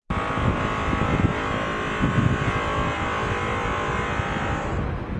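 Outdoor city noise that cuts in abruptly after silence: a steady traffic rumble with wind buffeting the microphone, and a dense high whine over it that fades out about four and a half seconds in.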